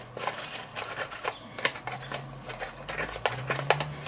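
A spoon scraping and clicking against the inside of a metal spice tin in quick, irregular strokes, working the seasoning loose.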